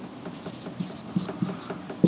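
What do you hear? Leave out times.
Marker writing on a whiteboard: faint, irregular taps and short scratching strokes of the felt tip.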